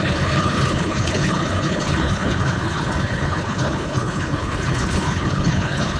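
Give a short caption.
Mahindra Bolero Pickup cruising steadily, heard from inside the cab: a constant low drone of engine and road noise.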